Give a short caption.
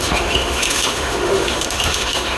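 A weighted nylon gill net paying out through a hand as it is towed out, the mesh rustling and its weighted sinkers clicking irregularly, with water sounds underneath.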